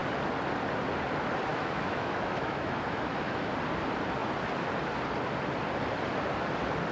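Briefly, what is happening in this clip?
Steady rushing noise of river water and wind, with no distinct engine note standing out.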